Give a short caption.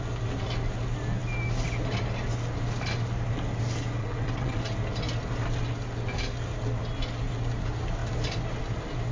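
Miniature motor-driven grain sieve running: a steady low hum from the small motor and shaking screen, with a dense scatter of small ticks and hiss as wheat grains rattle over the mesh and slide down the metal chute.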